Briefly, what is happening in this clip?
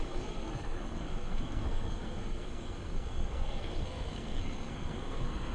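Steady wind and road noise from riding a bicycle along a concrete street: an even noise, heaviest in the low end.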